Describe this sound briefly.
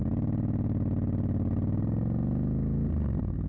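Triumph Scrambler 1200 XC's 1200 cc parallel-twin engine, heard from the rider's seat. It runs steadily at low revs.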